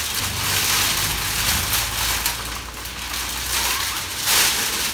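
Hand pump sprayer misting liquid onto the adhesive side of a windshield protection film, a steady hiss that swells in pulses, strongest a little before the end.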